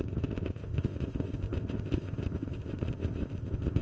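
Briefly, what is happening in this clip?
Fat-tire bike riding across snow: a steady low rumble from the tyre and drive, with noise that holds at a loud level throughout.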